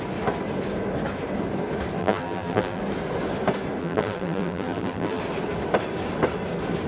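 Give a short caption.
Freight train of open gondola wagons rolling past close by: a steady rumble of steel wheels on rail.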